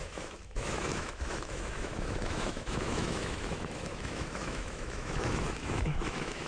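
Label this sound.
sleeping pad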